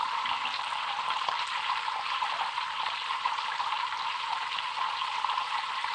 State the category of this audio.
Sound effects > Natural elements and explosions